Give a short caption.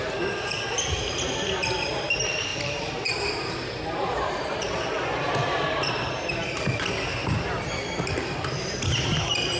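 Badminton rally: sharp, irregular pops of rackets striking the shuttlecock, over background voices echoing in a large sports hall.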